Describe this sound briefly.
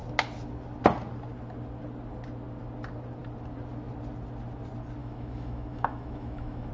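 Kitchen handling sounds over a steady low hum: scattered clicks and knocks of utensils and containers.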